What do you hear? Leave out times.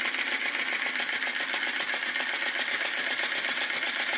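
Retrol VE-01 crossbeam flame-licker (vacuum) engine running steadily with a fast, even mechanical clatter.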